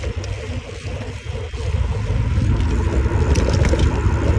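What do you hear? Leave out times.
A bicycle being ridden, heard with wind rumbling on the microphone, and scattered sharp knocks and rattles from the bike.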